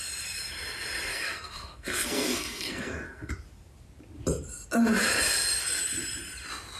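A woman breathing slowly and deeply: three long breaths, with a short pause about three seconds in.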